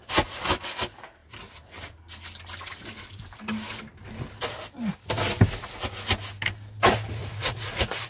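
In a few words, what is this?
handling noise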